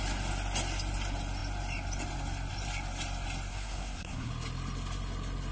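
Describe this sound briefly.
Kubota MU4501's four-cylinder diesel engine running steadily under load while pulling a round baler through straw, with a few sharp knocks.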